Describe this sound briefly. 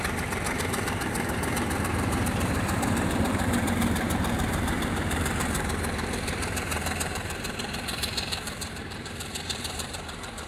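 Alco diesel-electric locomotive passing close with its engine running loud, fading into a steadier rumble of coaches rolling over the rails.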